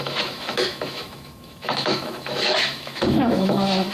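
Handling noise from a toy wrestling championship belt being taken off and laid on a wooden table: a few sharp clicks and knocks with rustling between them.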